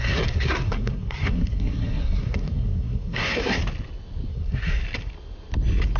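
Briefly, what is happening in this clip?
Radio-controlled rock crawler climbing over logs: the drivetrain rumbles and strains, and the tyres and chassis knock, click and scrape against the wood.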